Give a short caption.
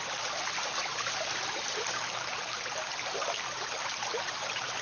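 Small shallow woodland brook running over rocks: a steady, even babble and rush of water.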